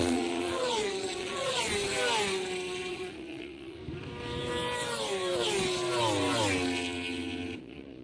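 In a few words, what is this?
motorcycle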